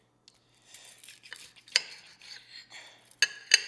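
A knife sawing through the crispy panko crust of a fried pork cutlet, a faint crunchy rasp. The steel knife and fork clink sharply on a ceramic plate once about halfway, then twice in quick succession near the end.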